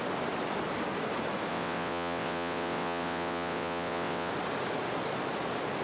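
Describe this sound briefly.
Mountain stream rushing over rocks in a gorge, a steady, unbroken rush of water.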